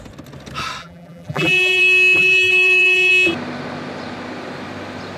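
A car horn blares steadily for about two seconds, with a brief dip partway through, then cuts off. Quieter steady street background follows.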